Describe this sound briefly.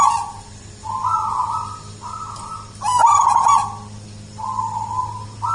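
Zebra dove (perkutut) cooing.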